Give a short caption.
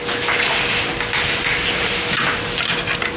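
Scattered small clicks and short rustles of studio gear being handled, such as a cable being plugged into an external drive, over a faint steady hum.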